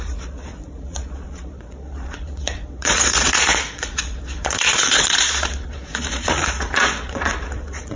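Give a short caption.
A deck of tarot cards being shuffled by hand.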